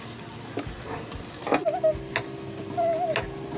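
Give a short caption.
Kitchen knife slicing through an onion onto a plate, a sharp tap at each stroke.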